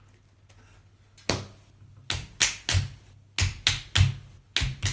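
Hands smacking in time as two players count out rock, paper, scissors: sharp slaps in groups of three, about three a second, round after round.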